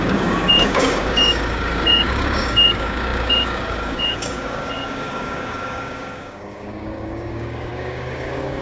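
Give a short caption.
Vehicle engines running, as at a loading dock.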